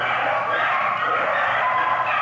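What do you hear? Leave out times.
A pack of beagles baying together in a dense, continuous chorus while running a rabbit.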